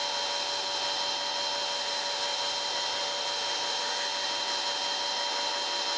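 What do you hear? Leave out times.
Pressure washer running with a foam cannon attached, spraying snow foam: a steady motor-and-pump whine over the hiss of the spray.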